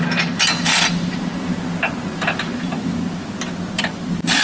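Scattered, irregular metallic clicks from a socket ratchet being worked on 13 mm bolts. Near the end a power tool starts up and runs loudly and steadily.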